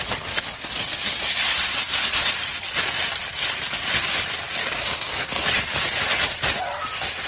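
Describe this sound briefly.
Aluminium foil crinkling and rustling as it is handled and folded around a bundle by hand.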